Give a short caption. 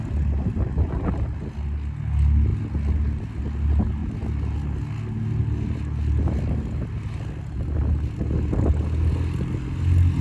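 Light aircraft's piston engine and propeller running at low power with an uneven, pulsing beat.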